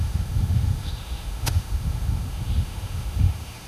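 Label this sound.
wind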